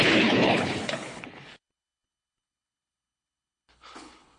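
A sudden loud blast that dies away over about a second and a half and is cut off abruptly, followed by about two seconds of dead silence and then faint room tone.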